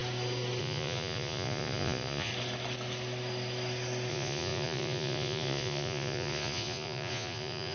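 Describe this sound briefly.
Bissell Helix Turbo vacuum cleaner running steadily with a high whine, its crevice tool sucking up fluff, confetti and gritty dirt from a cardboard box. A few brief crunchy crackles come through as debris is pulled in.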